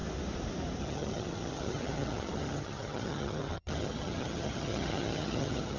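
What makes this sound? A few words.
ocean surf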